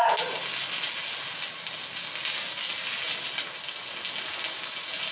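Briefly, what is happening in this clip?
Stick (MMA) electrode arc from a Mitsushi 300S inverter welder, set to about 76 amps, burning on a piece of steel with a steady crackling hiss.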